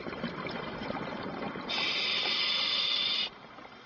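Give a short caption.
Scuba regulator breathing heard underwater.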